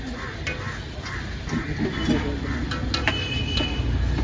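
Onion pakoda frying in deep oil in a large iron kadai, the oil bubbling and sizzling steadily, with a few sharp clicks of the metal skimmer against the pan in the second half.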